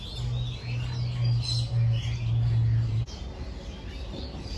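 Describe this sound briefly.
Many caged small birds chirping and twittering at once, a dense, constant chorus of short high calls.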